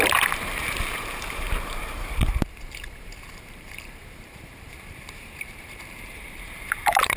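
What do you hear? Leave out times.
Shallow surf sloshing and splashing around a camera at the waterline.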